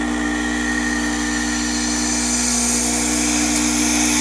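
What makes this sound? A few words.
espresso machine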